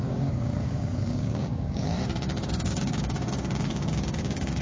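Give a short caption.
Heavy motorcycle engines, Harley-Davidson V-twins among them, running and revving as the bikes ride slowly past.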